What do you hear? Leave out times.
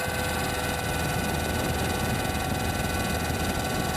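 500-size RC helicopter in flight, heard through its onboard camera: a steady whine from its powertrain over a constant rush of rotor and wind noise.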